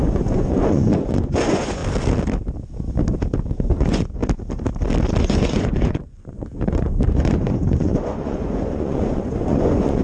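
Strong wind buffeting the microphone in gusts. It briefly turns to a brighter hiss for about a second near two seconds in, and there is a short lull a little after six seconds.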